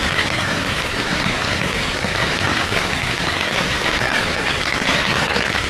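Background noise of a 1945 sound-film soundtrack with no speech: a steady hiss with scattered crackles and clicks and a faint low hum. It cuts off abruptly shortly before the end.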